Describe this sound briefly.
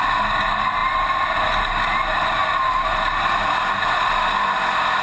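Winged dirt modified race car's engine heard loud from inside its cockpit, running hard at racing speed.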